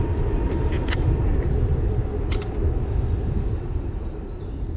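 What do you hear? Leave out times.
Wind buffeting a GoPro microphone and tyre rumble from an e-bike riding along an asphalt bicycle path, steady throughout.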